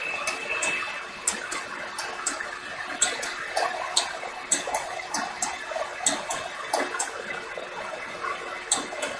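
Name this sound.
computer mouse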